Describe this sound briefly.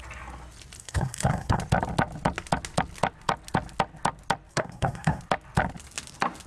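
Chopping on a wooden board.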